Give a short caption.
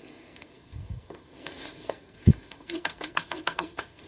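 Metal clicks and knocks as a Gamo air rifle's action is set between the jaws of an Irwin Quick-Grip bar clamp for reassembly: a dull thud.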